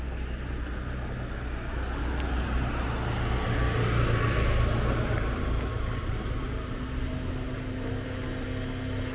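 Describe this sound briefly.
A car passing.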